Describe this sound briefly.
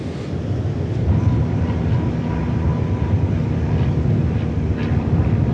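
Wind buffeting a camera's microphone on an open beach.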